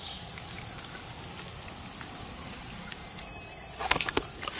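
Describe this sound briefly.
Steady high-pitched drone of a forest insect chorus, several continuous tones layered together.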